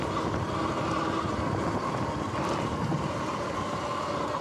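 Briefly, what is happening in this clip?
Sur-Ron X electric dirt bike riding over grass, its motor and freshly replaced drive chain giving a steady whine.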